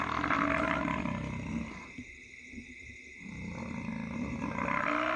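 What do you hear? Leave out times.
A Cape buffalo bull bellowing in distress as lions hold it down, about six long, moaning bellows separated by short pauses.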